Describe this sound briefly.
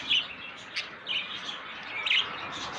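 Budgerigars chirping and chattering in a dense run of short, high calls.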